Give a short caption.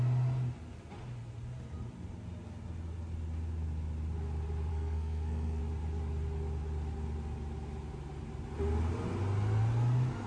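Twin-turbo LS V8 on a chassis dyno for the final pull at 14 psi of boost.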